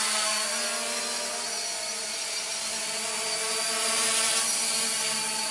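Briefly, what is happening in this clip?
3DR IRIS+ quadcopter hovering, its four electric motors and propellers buzzing with several pitches that waver up and down as the motors keep adjusting speed.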